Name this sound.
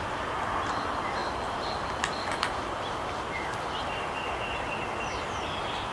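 birds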